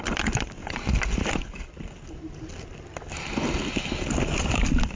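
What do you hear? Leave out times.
A scuba diver breathing through a regulator, recorded by an underwater helmet camera: exhaled air bubbles rush past in uneven waves.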